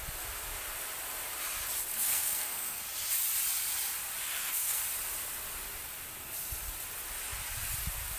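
Water spray from a garden hose nozzle hissing onto a car's bonnet and windscreen. It grows louder and softer as the spray moves across the panels.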